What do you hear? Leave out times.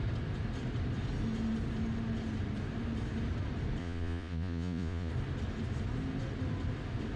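Car driving, heard from inside the cabin: a steady low rumble of engine and tyres on the road, with a faint engine hum rising and falling a little.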